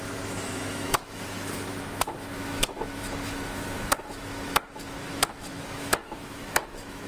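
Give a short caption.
Steel cleaver chopping grilled chicken on a wooden chopping block: sharp knocks at irregular intervals, in two bunches, over a steady hum.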